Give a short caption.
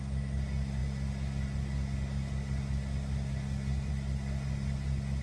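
Cabin drone of an LC-130 Hercules ski plane's four turboprop engines and propellers heard from inside the cargo hold.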